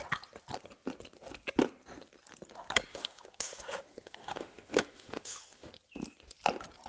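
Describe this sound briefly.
Close-miked chewing and crunching of mouthfuls of frozen ice cream, a steady run of irregular crisp crunches and wet mouth sounds.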